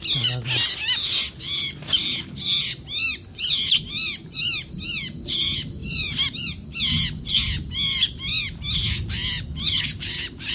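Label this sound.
bulbul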